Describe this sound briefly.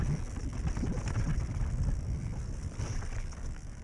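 Wind buffeting the microphone of a camera on a mountain bike riding a stony singletrack, a deep rumble mixed with the crunch and rattle of the tyres and bike over loose stones.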